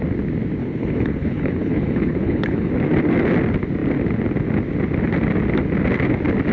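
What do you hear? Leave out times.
Wind blowing across an outdoor webcam's microphone: a steady rushing rumble that swells and eases in gusts, with a few faint clicks.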